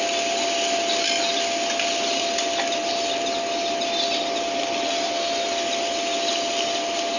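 Seed-cleaning machine running: its electric fan hums with a steady tone under a faint hiss as seed and millet husks trickle down through the baffled box, with a few sharp ticks near one and a half and two and a half seconds in.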